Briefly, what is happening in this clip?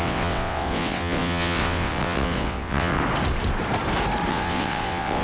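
Sustained battle gunfire: a dense, continuous fusillade of rifle and machine-gun shots.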